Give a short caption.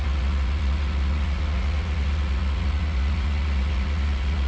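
Bucket truck's engine running steadily and powering the boom's hydraulics while the boom lowers the bucket.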